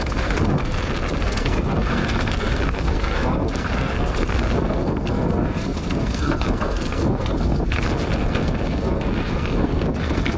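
Wind buffeting the microphone over the steady rumble of a mountain bike rolling down a rough dirt trail, with many small rattles and knocks throughout.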